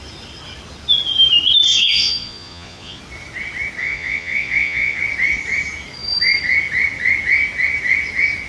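Wild birds singing in dense vegetation: a burst of sharp chirps about a second in, then two runs of quick repeated notes, about five a second, each lasting a couple of seconds, over faint thin high whistles.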